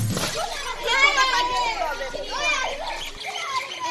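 Children shouting and squealing at play, their high-pitched voices loudest from about one to three seconds in.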